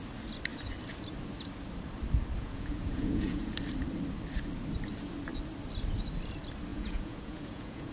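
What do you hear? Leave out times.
Small birds chirping in short, high calls scattered throughout.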